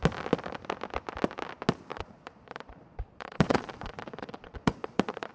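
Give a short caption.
Aerial firework shells bursting in quick succession.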